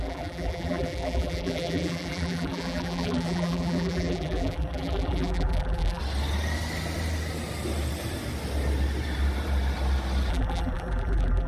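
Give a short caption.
GWR Class 158 diesel multiple unit approaching and running past close by.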